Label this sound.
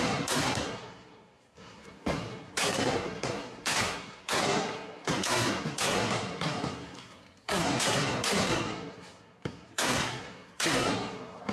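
arquebus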